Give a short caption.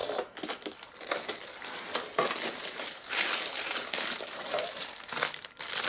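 Thin clear plastic bag around a boxed machine crinkling and rustling in irregular bursts as it is handled, with polystyrene packing pieces rubbing as they are pulled off.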